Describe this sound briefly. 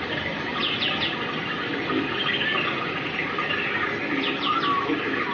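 Steady rain falling and splashing.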